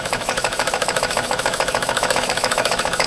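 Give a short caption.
Bowman 234 live-steam tinplate locomotive running light on blocks, its driving wheels spinning freely, with a fast, even mechanical beat of steam exhaust and motion. The engine is well worn but runs steadily.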